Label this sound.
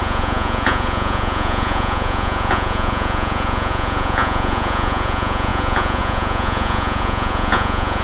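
hum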